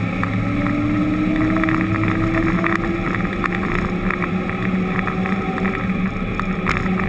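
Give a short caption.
Vehicle engine running while driving.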